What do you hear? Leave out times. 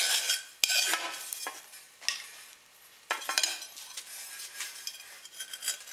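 Quick, irregular scraping and clattering strokes of a knife and hand tools against a thin metal sheet with foam over it, as the sheet is trimmed and worked.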